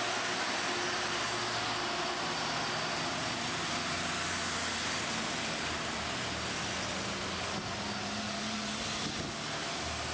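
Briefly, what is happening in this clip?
Road traffic passing close by, one vehicle after another: diesel trucks, cars and a minibus, their engine notes shifting as each goes past.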